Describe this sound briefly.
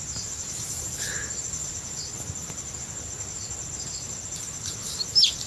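A newly hatched chick peeping.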